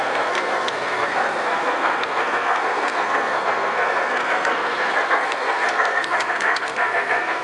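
LGB large-scale model trains running close past on brass track, a steady rolling rumble with scattered sharp clicks from the wheels.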